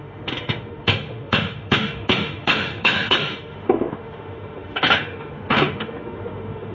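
Hammer blows on the steel parts of a motorcycle crankshaft being assembled, with sharp metallic ringing strikes. It starts with two light taps, then seven hard blows at about three a second, then three more strikes spaced out over the next few seconds.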